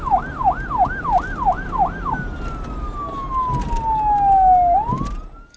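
Siren sounding in a fast yelp, quick rising-and-falling sweeps about three a second, then changing about halfway through to one long falling wail and a brief rise before it cuts off near the end, over a low rumble.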